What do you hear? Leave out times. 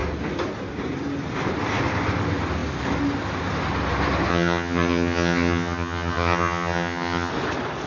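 Military convoy of armoured vehicles and army trucks driving past, with a continuous low engine rumble and a few clanks.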